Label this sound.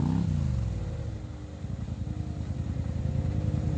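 ATV engine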